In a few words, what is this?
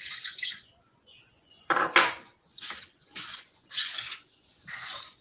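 spoon stirring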